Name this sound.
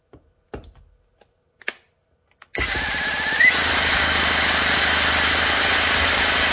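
drill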